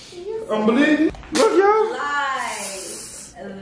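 Wordless pained cries from a man just jabbed in the arm with a sharp object, drawn-out and wavering in pitch, with a hiss partway through.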